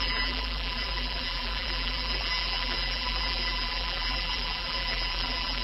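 Dead air on a radio broadcast line: a faint, steady electrical mains hum, with a couple of faint clicks just after the start.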